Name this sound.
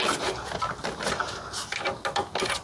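wiring harness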